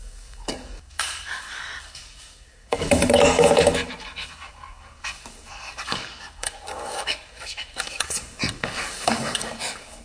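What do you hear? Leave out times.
A performer's heavy breathing and breathy vocal sounds, broken by scattered clicks and rustles.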